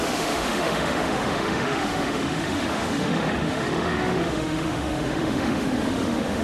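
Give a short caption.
Boeing 737 jet engines at takeoff power as the airliner lifts off and climbs away: a loud, steady roar with a tone that slowly falls in pitch.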